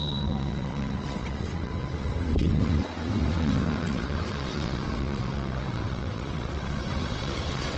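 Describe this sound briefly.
Road traffic running past, with low engine hum from passing vehicles.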